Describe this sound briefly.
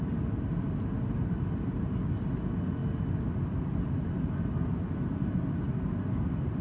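Steady jet-engine and airflow rumble heard inside the cabin of a Boeing 737-800 with CFM56-7B turbofans, deep and even.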